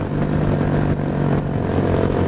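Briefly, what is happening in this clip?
Motorcycle engine running, heard from an on-bike camera with a steady rush of wind noise.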